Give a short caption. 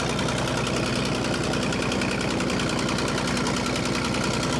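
Minneapolis-Moline 605 cubic inch six-cylinder magneto engine, just fired up, running steadily at idle.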